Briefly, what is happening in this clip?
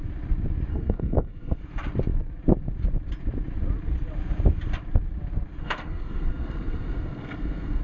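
Wind buffeting the microphone, with low voices of a group and scattered sharp knocks.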